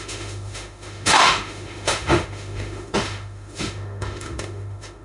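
Kitchen handling noises: one loud bump about a second in, then a few lighter knocks and rustles, over a steady low hum.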